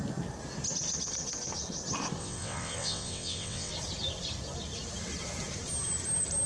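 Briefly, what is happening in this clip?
Small songbirds singing: a fast, high, evenly paced trill.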